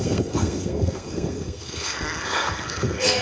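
Woven plastic sack rustling and crackling as raw sheep's wool is pressed down into it by hand. Sheep bleat in the background in the second half.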